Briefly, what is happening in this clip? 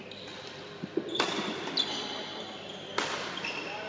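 Badminton rackets striking a shuttlecock in a rally.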